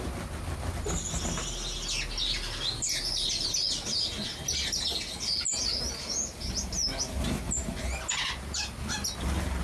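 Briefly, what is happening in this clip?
A mixed flock of small exotic finches, among them star finches, cordon bleus and Senegal firefinches, chirping and calling throughout. Many short high calls overlap with stretches of rapid high trilling.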